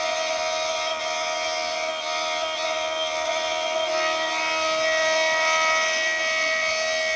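Milling machine running a steady whine as its end mill cuts a shoulder into the tang of a Damascus steel knife blade, throwing off steel chips.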